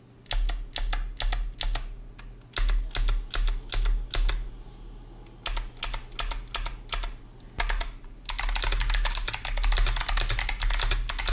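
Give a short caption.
Kailh Box Jade clicky switches on a brass plate in a wooden case with MT3 keycaps, with a sharp click that does not rattle.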